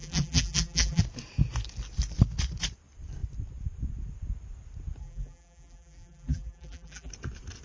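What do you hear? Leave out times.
Metal spoon scraping the scales off a mullet on a plastic cutting board.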